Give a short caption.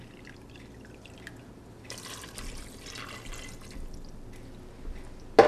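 Beef broth poured from a can into a stainless measuring cup.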